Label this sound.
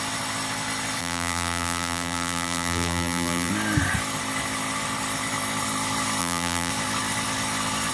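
machine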